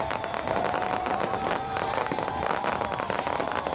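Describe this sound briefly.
Fireworks crackling and popping in a dense, continuous barrage, with long drawn-out whoops from the crowd over it.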